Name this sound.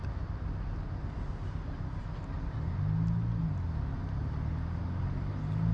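engine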